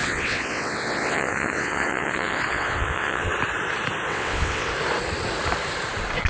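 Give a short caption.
Steady wind rushing over a phone's microphone, with a few light knocks from the phone being handled.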